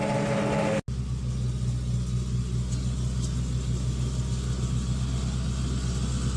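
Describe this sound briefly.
Tractor engine running steadily under way, heard from inside the cab.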